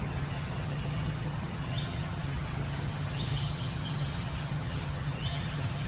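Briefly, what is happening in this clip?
Birds chirping and calling in short, high notes off and on, over a steady low rumble of outdoor noise.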